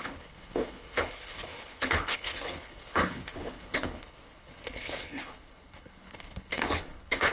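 A spatula stirring thick ground masala paste into fried masala in a metal pot, knocking and scraping against the pot at irregular intervals over a faint sizzle.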